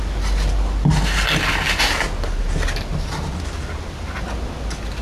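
Soft rustling and tapping of old paper banknotes being picked up and laid on a wooden tabletop, with one light tap about a second in, over a low steady hum.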